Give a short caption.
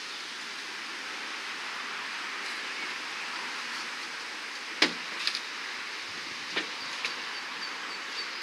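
Steady hiss of steam escaping from the overheated Renault Clio 1.2 engine bay, run with no oil and no coolant; the engine itself is not running.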